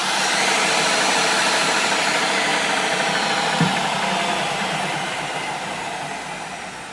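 Wood router used as a tool post grinder, its motor running with a steady high-speed whine and air hiss while its small grinding stone works the lathe chuck jaws. A single brief knock about three and a half seconds in, and the sound fades off gradually over the last few seconds.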